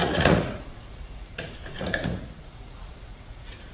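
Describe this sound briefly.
Metal transmission parts being handled on a metal workbench during clutch-pack assembly: a few separate knocks and light clinks.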